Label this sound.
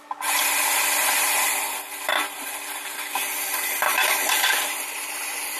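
running water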